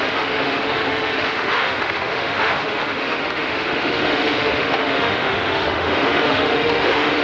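Large rope-operated face shovel running with a steady low mechanical drone as it digs and loads quarried rock.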